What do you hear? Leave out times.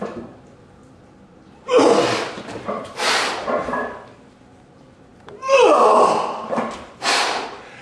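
A man's forceful breaths and grunts of effort while squatting under a heavily loaded barbell.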